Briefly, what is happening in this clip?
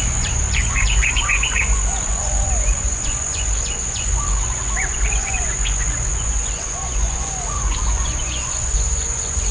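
Steady high-pitched insect drone, typical of crickets.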